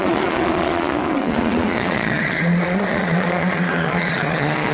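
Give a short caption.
Audi Sport quattro S1 Pikes Peak rally car's turbocharged five-cylinder engine revving up and down over and over as the car drifts.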